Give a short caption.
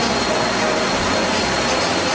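Automated carton-packaging machinery running: a steady, loud mechanical whir and hiss from the conveyors and carton-handling stations, with a faint high whine held throughout.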